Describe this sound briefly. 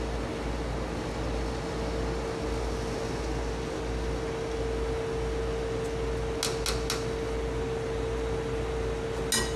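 Metal slotted spoon knocking and clinking against a stainless steel pot while spreading rice.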